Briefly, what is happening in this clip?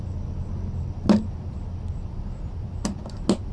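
Sharp plastic clicks of the manual override push button on an IntelliPower remote pendant being pressed to cycle the RV converter's charging modes.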